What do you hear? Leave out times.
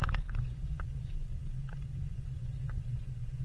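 Vehicle cabin noise while driving slowly on a dirt forest road: a steady low rumble of engine and tyres.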